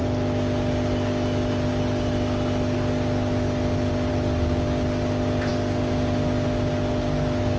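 Steady electrical hum with a buzzing edge over a constant hiss, unchanging throughout; a faint short tick about five and a half seconds in.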